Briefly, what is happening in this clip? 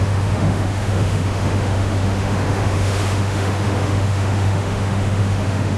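Steady rushing of white water pouring over the Rhine Falls, with a steady low hum underneath.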